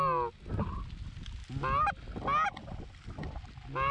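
Hand-blown goose call honking: one long held note about a second long, then four short two-note honks that break from a low note up to a high one, calling to incoming geese.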